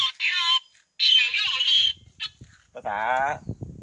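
Electric tricycle's reverse-warning speaker playing a recorded voice announcement in a foreign language, repeated in two short phrases, thin and high-sounding with little low end: the signal that reverse is selected. A man speaks a word near the end.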